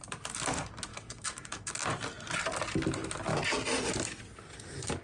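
Stiff clear plastic blister tray being handled and lifted away: a run of crackles, clicks and taps, the loudest about two seconds in, dying away after about five seconds.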